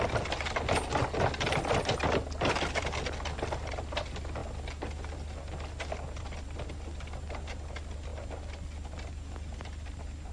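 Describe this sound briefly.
A rapid, irregular clatter of hard knocks on a hard surface.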